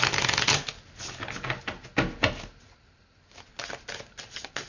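A deck of tarot cards being shuffled by hand: a quick run of rapid card flicks at the start, then scattered shorter flicks and slides of the cards, with a brief lull about three seconds in before the shuffling picks up again.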